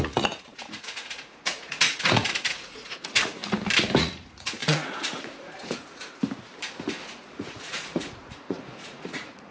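Old bricks and rubble from a demolished wall knocking and clinking as they are handled and carried, with footsteps: a run of irregular sharp knocks and clacks.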